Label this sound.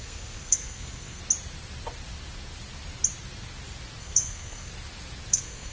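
bird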